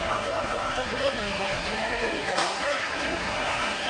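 People talking over traffic noise, with a vehicle horn sounding once for about half a second, a little past the middle.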